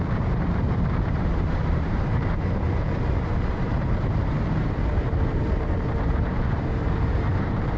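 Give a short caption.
Wind rushing over the microphone of a moving motorcycle, a 2022 Yamaha XSR900, with its three-cylinder engine running steadily underneath.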